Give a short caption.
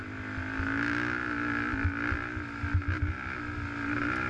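A sport quad's engine running hard under racing throttle, heard from a camera mounted on the quad.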